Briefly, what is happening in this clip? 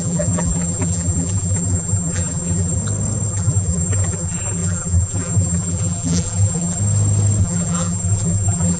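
Insects chirring steadily in the surrounding trees: one unbroken high-pitched drone, with a low steady hum underneath.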